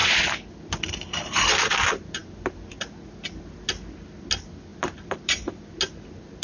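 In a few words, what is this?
bird pecking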